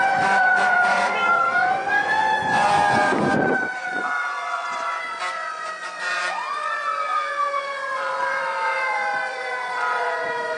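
Several fire truck sirens sounding together and overlapping, each climbing quickly in pitch and then winding slowly down over several seconds, with fresh climbs about one and a half and five and a half seconds in. A short burst of noise cuts through about two and a half seconds in.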